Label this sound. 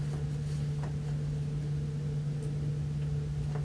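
book pages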